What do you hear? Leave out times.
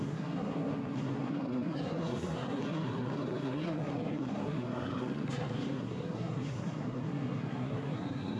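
A motorised tricycle taxi's engine running steadily as it drives through city traffic, heard from inside its open cabin; noisy, with a constant low rumble.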